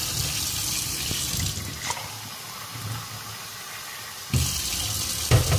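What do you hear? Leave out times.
Single-lever kitchen tap turned on, with water running steadily into a stainless steel sink.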